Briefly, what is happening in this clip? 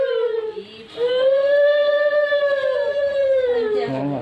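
A conch shell (shankha) blown in two long, steady blasts with a short breath between.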